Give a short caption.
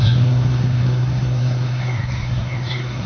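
A steady low machine hum, with a few faint short chirps over it.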